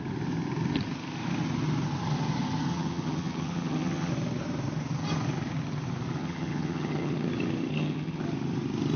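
Steady road traffic noise, with motorcycle and motorized tricycle engines running.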